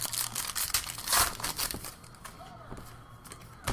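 A foil trading-card pack being torn open and crinkled, loudest about one and a half seconds in, then a few sharp clicks as the cards are handled.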